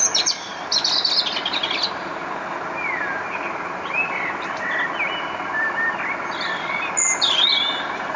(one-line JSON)
{"title": "tondatei.de: ottostraße köln", "date": "2010-07-13 03:43:00", "description": "vogelsang, straße, straßenbahn", "latitude": "50.95", "longitude": "6.92", "altitude": "53", "timezone": "Europe/Berlin"}